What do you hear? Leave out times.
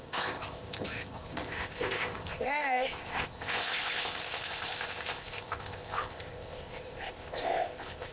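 Dogs splashing and wading in a plastic kiddie pool full of water.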